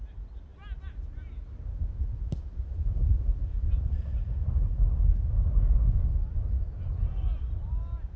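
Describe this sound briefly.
Wind buffeting the camera microphone in a steady low rumble.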